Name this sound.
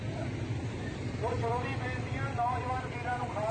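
voice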